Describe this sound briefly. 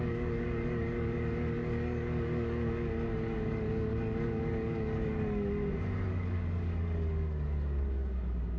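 A vehicle engine running steadily under way, heard close.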